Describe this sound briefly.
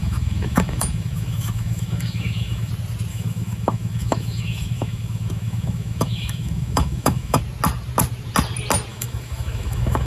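Carving hatchet chopping into a wooden spoon blank.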